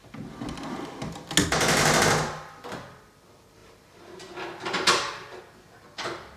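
A wooden interior door being opened by its lever handle: the latch clicks sharply a little under one and a half seconds in with a short swish after it, then more handling noise and two further clicks later on.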